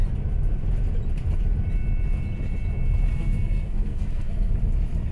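Dublin Bus double-decker running, a loud steady low rumble of engine and road noise. A thin, high steady whine sounds for about two seconds in the middle.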